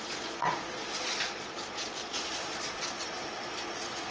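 Granulated sugar pouring from a glass onto cut cucumbers in a plastic bowl: a faint, steady hiss. A single sharp tap sounds about half a second in.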